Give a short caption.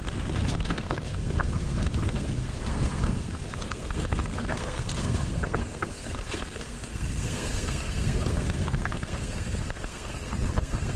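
Wind buffeting the microphone as a mountain bike rides a trail, with scattered clicks and rattles from the bike over rough ground.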